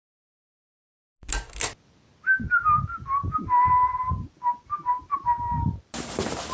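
Silence, then two sharp clicks of a light switch about a second in. A person then whistles a jaunty tune in short stepping notes, and a steady hiss comes in under the whistling near the end.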